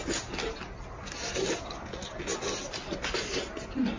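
Close-up eating sounds of a person eating garlic prawns: irregular wet chewing, smacking and slurping with scattered sharp clicks. The loudest smacks come about one and a half seconds in and again near the end.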